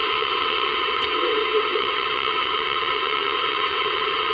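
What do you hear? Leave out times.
Steady static hiss from a Ranger VR-9000 11-meter multimode radio's speaker as it is tuned across the upper CB band around 27.46 MHz, with no station coming through.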